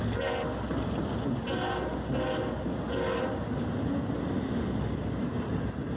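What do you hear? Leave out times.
A freight train passing close by, led by a GE ES44AC and an EMD SD70ACe diesel locomotive.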